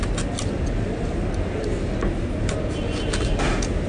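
Snap-off utility knife blade cutting along the edge of a small cardboard box, its seal or wrapping: a scatter of light ticks and clicks, with a short scraping run about three seconds in.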